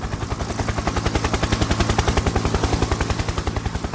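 Small helicopter's rotor chopping in a rapid, even beat of about ten pulses a second, growing louder to a peak about two seconds in, then fading.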